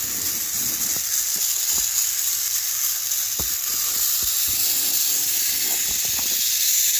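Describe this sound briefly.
A loud, steady hiss with a few scattered knocks.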